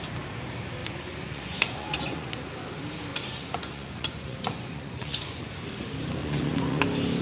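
Chopped aromatics sizzling in hot oil in a wok as a metal spatula stirs them, with sharp scrapes and taps of the spatula on the pan every second or so. A low droning hum comes up near the end.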